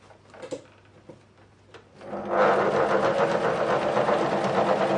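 A few light clicks and knocks, then about two seconds in an electric sewing machine starts and runs steadily at speed, its needle rattling rapidly as it stitches.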